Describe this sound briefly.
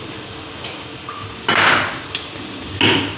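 Rolling pin knocking against a granite countertop while dough is rolled out.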